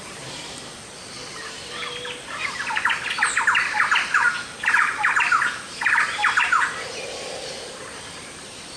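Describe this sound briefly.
Birds calling.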